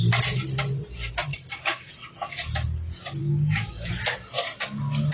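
Manual chain hoist clicking, with irregular light metallic ticks of its ratchet and chain, as its hand chain is pulled while it carries an engine.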